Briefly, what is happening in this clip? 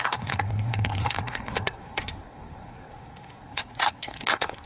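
Hands handling album packaging and photocards: scattered short rustles and taps.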